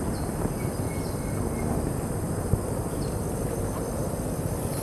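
Outdoor field ambience: a low steady noise, with a faint high insect drone and a few short faint chirps.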